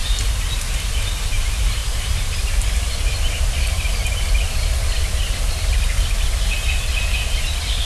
Berlin, Buch, Mittelbruch / Torfstich - wetland, nature reserve
03:00 Berlin, Buch, Mittelbruch / Torfstich 1
Deutschland, 19 June 2020, 03:00